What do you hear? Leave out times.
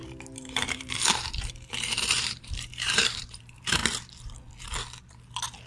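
Crisp, crackly crunching of deep-fried battered nian gao being bitten and chewed.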